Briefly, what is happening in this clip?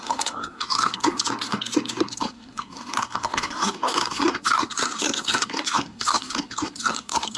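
Close-miked biting, crunching and chewing of colored ice, with sharp irregular crackles and crunches throughout.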